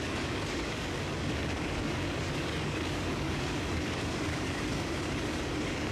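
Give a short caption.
Cars of a Norfolk Southern camp train rolling steadily past: a continuous rumble of wheels clattering over the rails, with a faint high wheel squeal here and there.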